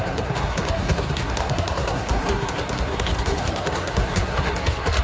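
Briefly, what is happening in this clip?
O gauge three-rail model freight train rolling past: a steady low rumble of the cars' wheels on the track with constant rapid clicking.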